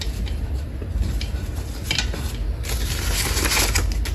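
Paper banknotes rustling and flicking as a small stack of bills is counted by hand.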